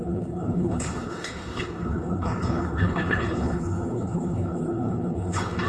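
Paniyaram cooking in a lidded aluminium pan on a gas burner: a steady low hum with a few faint metallic clinks.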